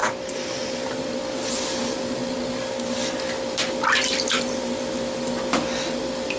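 Water splashing and dripping in a plastic tub as a hand scoops murky electrolysis-bath water over a rusty steel channel. The main splashes come about four seconds in, with a few single drips and knocks around them over a faint steady hum.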